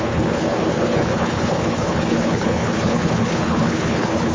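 Ebbco metalworking coolant filtration unit running: a steady machine hum with several level tones over an even hiss. It cuts out for an instant near the end.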